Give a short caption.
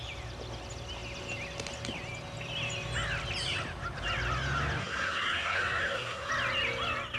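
Fowl calling.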